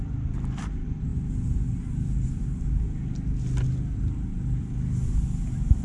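Portable generator engine running steadily with a low hum. A couple of brief clicks and a short thump sound over it.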